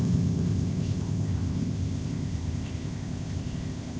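A steady low engine hum, like a motor running nearby, holding an even pitch.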